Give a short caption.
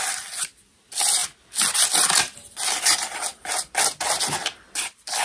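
A palette knife scraping white paint across magazine paper in rapid, repeated short strokes, with a few brief pauses.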